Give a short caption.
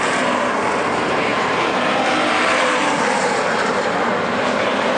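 A pack of V8 street stock race cars running at racing speed on a dirt oval, the engine sound swelling and fading as the cars pass.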